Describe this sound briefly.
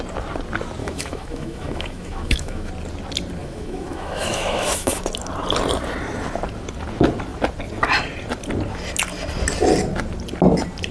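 Close-up eating sounds of spicy instant noodles.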